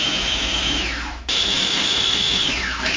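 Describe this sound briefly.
Small electric food chopper whirring at high speed as it grinds sweet cookies into crumbs.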